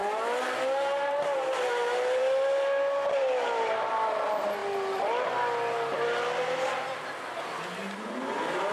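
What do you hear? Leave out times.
Liberty Walk Ferrari 458 Italia's V8 running through an Armytrix aftermarket exhaust, revving and accelerating hard in about four loud pulls, its pitch climbing high and dropping back with each one.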